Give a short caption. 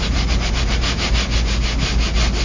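Faber-Castell Polychromos coloured pencil scratching on sketchbook paper in quick, closely spaced shading strokes.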